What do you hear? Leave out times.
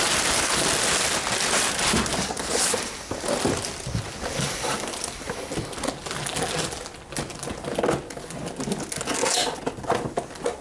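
Clear plastic packing bag crinkling and rustling as it is pulled back, with cardboard and foam packing being handled. A few sharp knocks stand out.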